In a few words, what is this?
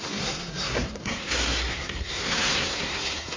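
foliage rustling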